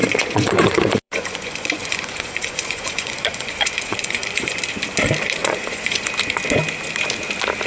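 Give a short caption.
Seawater heard through an underwater camera.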